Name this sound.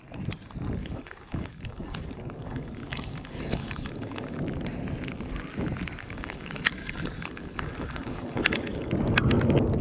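wind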